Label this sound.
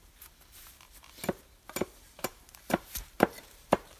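hatchet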